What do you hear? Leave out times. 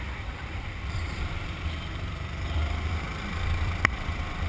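Indoor racing go-kart running at speed on the track.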